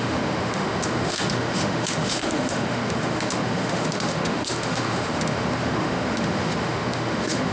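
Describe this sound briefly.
Irregular small clicks and taps of hands handling the internal parts of an opened HP EliteBook x360 1030 G2 laptop during disassembly, over a steady low hum.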